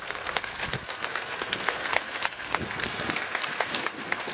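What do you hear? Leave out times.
A large crowd applauding steadily.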